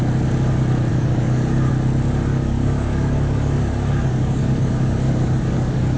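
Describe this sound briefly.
ATV engine running steadily while riding along a dirt trail, heard from on board the machine, with an even drone and no big changes in revs.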